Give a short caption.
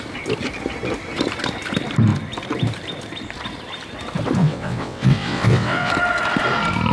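Pigs grunting irregularly as they feed and root about.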